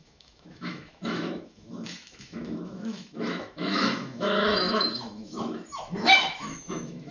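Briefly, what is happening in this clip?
Collie puppies growling and yipping in play: a string of short growls and grumbles.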